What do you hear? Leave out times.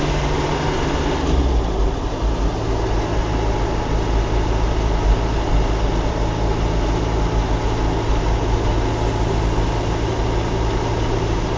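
Car engine and tyre noise on a wet road, heard from inside the cabin while driving, steady throughout.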